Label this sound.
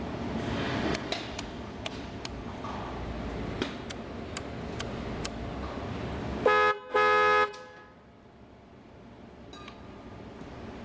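motorcycle horn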